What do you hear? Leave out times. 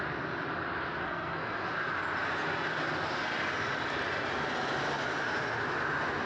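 Steady traffic noise from a motorway: tyres and engines of cars and lorries passing continuously.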